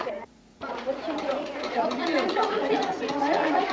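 A roomful of students talking at once, several voices overlapping, broken by a brief near-silent gap about half a second in.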